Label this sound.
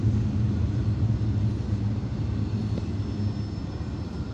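freight train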